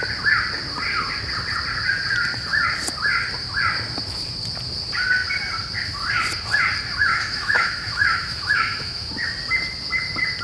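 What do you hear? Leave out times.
Kitchen knife chopping a carrot on a wooden log block, a string of sharp light taps, under a steady high-pitched insect drone and birds calling in runs of quick repeated notes.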